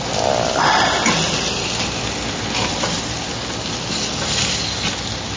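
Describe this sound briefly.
Chicken thighs sizzling on the grates of a gas grill.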